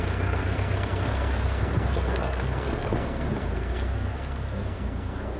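Low, steady rumble of street traffic, a motor vehicle's engine running nearby, with a few light clicks about one and a half to two and a half seconds in.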